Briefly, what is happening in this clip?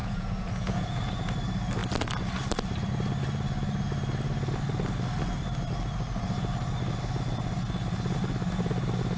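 2007 Yamaha Vixion's 150 cc single-cylinder engine running at low speed in the lower gears.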